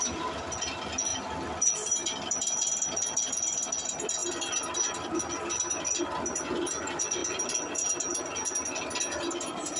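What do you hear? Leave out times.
Electric grass chopper (chaff cutter), driven by a 4.5 kW single-phase 220 V motor, running and chopping leafy fodder.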